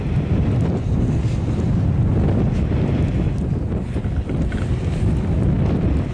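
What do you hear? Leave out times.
Wind buffeting the microphone on an open chairlift, a loud low rumble that swells and dips in gusts.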